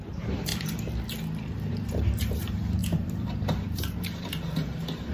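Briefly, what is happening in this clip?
Two people eating rice by hand: chewing and wet squishing, with fingers mixing and scraping rice on metal plates that give frequent short clicks, over a steady low hum.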